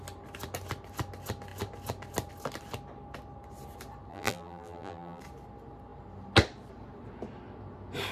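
A tarot deck being shuffled by hand: quick card flicks, about four or five a second, for the first three seconds, then a few scattered taps, a single sharp loud tap about two-thirds through, and a short rustle of cards near the end.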